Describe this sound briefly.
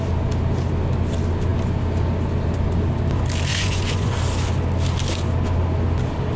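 Gloved hands pressing ground-shrimp patties into a tray of breadcrumbs: a soft, crumbly rustle and squish.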